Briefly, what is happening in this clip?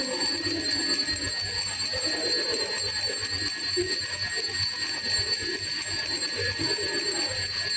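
Altar bells ringing continuously during a benediction with the monstrance, a steady high shimmering ring, with faint irregular sound low down underneath.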